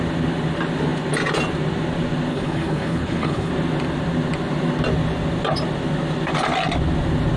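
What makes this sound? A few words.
rotary tool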